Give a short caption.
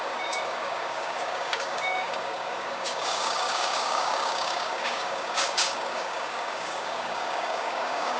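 A Neoplan N4426/3 three-axle double-decker bus running, heard from aboard near its ZF 5HP602C automatic gearbox. The MAN D2866 engine and driveline drone steadily over rattles and clicks.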